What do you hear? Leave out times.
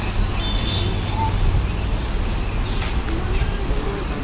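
Crickets trilling in a steady high-pitched drone, over a low rumble.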